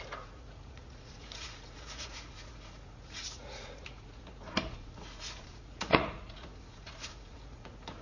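New 2600-stall torque converter being turned by hand and pushed onto a GM automatic transmission's input shaft to seat it, giving scattered light clicks and two sharper metallic knocks about four and a half and six seconds in. A steady low hum runs underneath.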